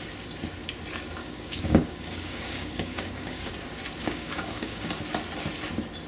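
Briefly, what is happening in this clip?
Spoon stirring milk into biscuit dough in a stainless steel mixing bowl. There are a few scattered knocks against the bowl.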